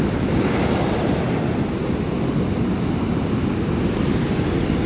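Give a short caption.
Wind buffeting the microphone over breaking ocean surf, a steady low rumble.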